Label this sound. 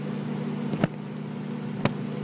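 frying pan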